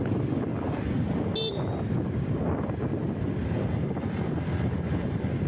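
Wind buffeting the microphone on a moving Honda Click 125i scooter, over the steady drone of its single-cylinder engine and road noise. A short high beep sounds once, about one and a half seconds in.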